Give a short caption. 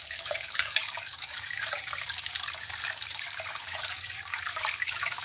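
Small cascade of water trickling over rocks and splashing steadily into a garden pond.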